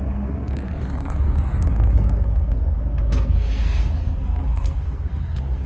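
A low, steady rumble that grows louder about one and a half seconds in, with a few faint clicks over it.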